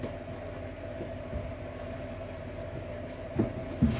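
Steady low background hum with a thin steady tone above it, and a soft knock near the end.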